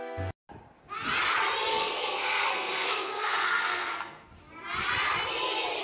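A classroom of schoolchildren shouting and cheering together, in two long bursts with a short dip about four and a half seconds in.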